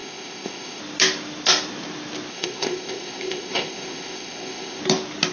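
Lock pick clicking against the serrated pins of a challenge lock as they catch and set: two sharp clicks about a second in, fainter ticks in the middle, and two more sharp clicks near the end.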